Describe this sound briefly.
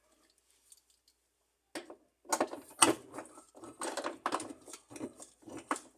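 Gloved hands handling and fitting a washing machine's electric motor on its mounting, making irregular metallic clicks, knocks and rattles.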